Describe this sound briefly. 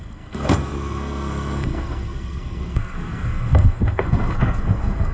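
Knocks and clunks of a loaded fishing kayak's hull and gear as it is hauled up a concrete ramp and loaded into a pickup truck bed, over a steady low rumble.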